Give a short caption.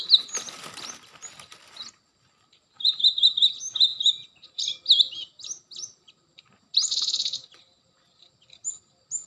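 Cinereous tits (gelatik batu) calling in repeated runs of quick, high chirps with pauses between.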